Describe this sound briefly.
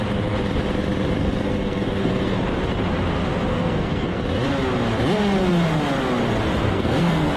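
Shifter kart's two-stroke engine heard from on board, running steadily at low revs.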